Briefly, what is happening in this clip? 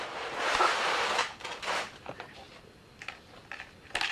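Handling of a plastic worm bin: a quick run of clicks and knocks.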